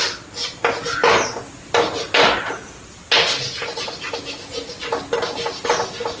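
Chalk on a chalkboard: several sharp strokes and taps as lines and arrows are drawn, then quicker, fainter scratching as a word is written.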